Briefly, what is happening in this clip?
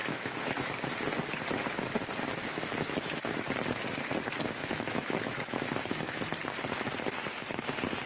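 Heavy rain falling steadily, a dense patter of drops on the ground and foliage.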